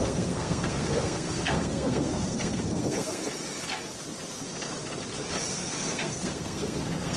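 Steam locomotive 434.2186 heard from its cab as it rolls slowly along the track. A steady low rumble with a thin steam hiss over it, and a few sharp clicks from the wheels on the rails. It grows a little quieter in the middle.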